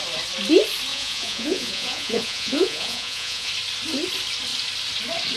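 Steady sizzle of food frying in a pan on a kitchen stove.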